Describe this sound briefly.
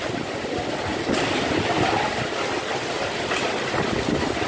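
Steady rain falling, heard as an even hiss.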